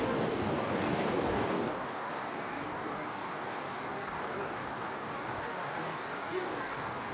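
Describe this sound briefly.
Rushing water of a waterfall and a rocky mountain stream, a steady loud hiss of white water.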